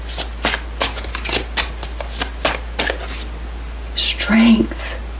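A tarot deck being shuffled by hand: a quick run of crisp card clicks, about four a second, that stops about three seconds in. About four and a half seconds in comes a brief vocal sound from a woman's voice.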